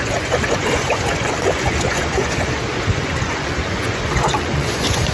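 Water pouring from a plastic bottle into a steel frying pan, splashing and gurgling mostly in the first half, over a steady low rumble.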